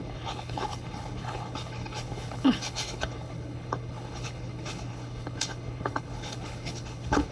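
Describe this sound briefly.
Hands working a perfume bottle out of its snug cardboard box insert: scattered scrapes and small clicks of handling.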